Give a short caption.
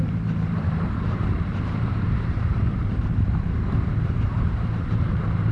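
Outdoor beach ambience: wind rumbling on the microphone, with a steady low engine-like hum under it.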